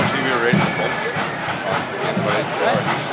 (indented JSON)
{
  "title": "Donegall Pl, Belfast, UK - Northern Ireland Centennial Parade – May 28, 2022",
  "date": "2022-05-28 15:00:00",
  "description": "Due to the Covid-19 pandemic, the Northern Ireland Centennial Parade was delayed by one year. It was finally held on May 28, 2022, and hosted by The Grand Orange Lodge of Ireland. The parade featured around 130 bands and it began at the Stormont Estate, moving through to Belfast City Hall. This event marks the 100th birthday of Northern Ireland, with approximately 20,000 people in attendance. Recording is time-compressed to highlight a range of sounds from group gatherings, chants, whistles, bands, instruments, helicopters, vehicles, chatter, marching, drinking, and celebrating.",
  "latitude": "54.60",
  "longitude": "-5.93",
  "altitude": "14",
  "timezone": "Europe/London"
}